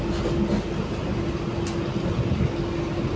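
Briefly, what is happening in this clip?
Cabin running noise of an Auckland AM-class electric multiple unit in motion: a low rumble of wheels on rail, with a steady hum and a few light clicks.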